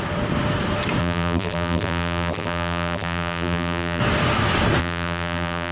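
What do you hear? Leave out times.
Two Sr1 electric locomotives hauling a tank-wagon freight train, approaching slowly: a steady rumble with a steady electric hum, growing gradually louder.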